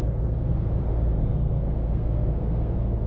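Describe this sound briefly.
Scania P410 truck driving at a steady pace, heard from the driver's seat inside the cab: an unchanging low engine and road rumble.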